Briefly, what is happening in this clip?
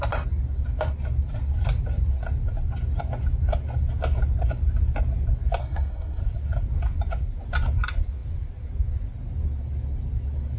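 Long Phillips screwdriver backing machine screws out of the deep wells of a Minn Kota Terrova trolling motor head.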